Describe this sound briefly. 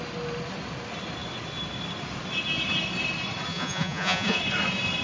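Cabin noise of a KSRTC Sarige bus running at speed: steady engine and road rumble.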